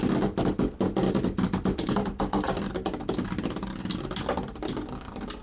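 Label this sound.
spinning top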